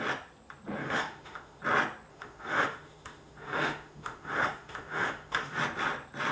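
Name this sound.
file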